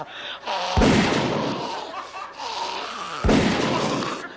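A man imitating gunshots with his voice into a stage microphone: two loud bangs about two and a half seconds apart, each trailing off over about a second.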